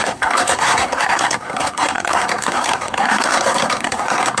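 Clear plastic blister tray crinkling and crackling as small parts are pried out of its moulded slots: a dense, continuous run of sharp clicks and crackles.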